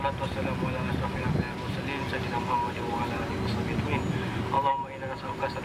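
A man's voice leading a prayer in Arabic through a handheld megaphone, with a steady low background rumble.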